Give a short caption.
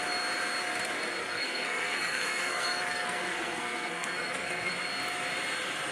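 Shark DuoClean vacuum cleaner running steadily on a tile floor, its motor whine holding one pitch, with gentle swells in loudness as it is pushed back and forth.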